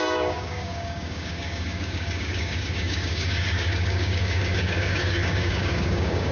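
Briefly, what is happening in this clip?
A Norfolk Southern diesel locomotive sounds its multi-chime air horn for a grade crossing.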